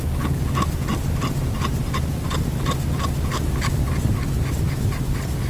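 Steady, even ticking at about three ticks a second, each tick short and sharp, over a low hum.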